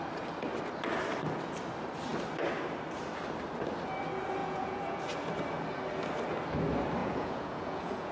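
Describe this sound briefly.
Plastic engine-bay cowl trim and covers being handled and clipped into place: a string of scattered clicks, knocks and scraping rubs.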